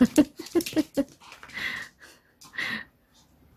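A person laughing in a quick run of short bursts, then two breathy huffs.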